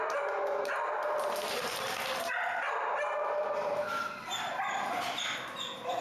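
Dogs barking and yelping without a break, several calls overlapping at different pitches.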